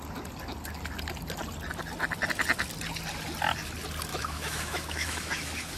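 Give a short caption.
A flock of mallard ducks quacking around the water's edge, with the swans and ducks jostling in the water.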